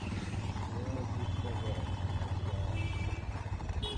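Motorcycle engine running steadily while riding, heard from on the moving bike, with a faint voice about a second in.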